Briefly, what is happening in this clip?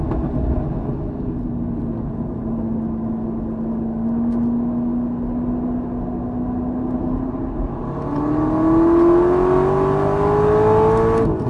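Corvette Z06's V8 running hard at racing speed.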